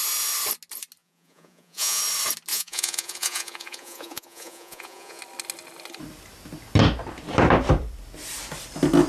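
Power drill driving screws into a wall bracket in two short, steady runs about a second and a half apart. Rattling of hardware follows, then several loud knocks and clatter of a metal box being set against the wall.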